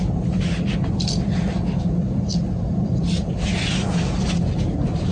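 Legs rolling over a knobbed plastic massage roller: soft, irregular rubbing swishes of skin and fabric against the roller, over a steady low hum.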